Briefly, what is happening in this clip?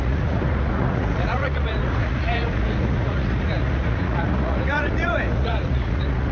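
Steady, loud wind rushing over the camera microphone during a descent under an open parachute.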